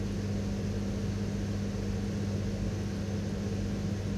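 Steady indoor room tone: a constant low mechanical hum over an even hiss, with no distinct events.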